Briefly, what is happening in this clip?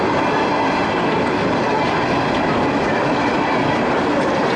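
Empty CSX coal train's steel hopper cars rolling past at close range, a loud, steady run of wheel and car noise on the rails.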